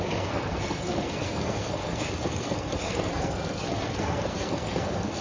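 Steam mill engine running steadily: a continuous mechanical din with a regular clanking beat of a little over one knock a second.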